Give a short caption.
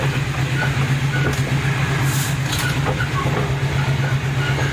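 Passenger train running, heard from inside the coach: a steady low hum under a rumbling rush, with scattered small rattles and clicks.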